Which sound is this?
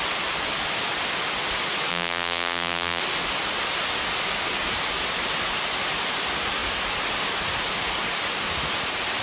Waterfall loud
creek, river, water, waterfall